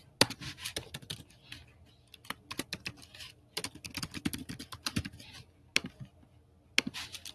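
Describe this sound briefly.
Typing on a computer keyboard: quick, irregular runs of keystroke clicks with short pauses between them.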